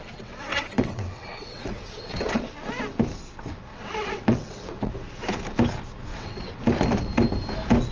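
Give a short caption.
A plumber's drain snake being fed and worked into a kitchen sink drain pipe clogged with waxy grease: irregular scraping, clicking and knocking of the cable against the pipe.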